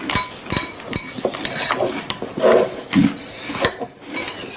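Cutlery and dishes clinking during a meal: a series of light chinks as knives and spoons meet plates and cups.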